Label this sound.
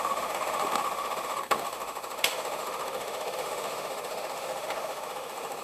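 clockwork mechanism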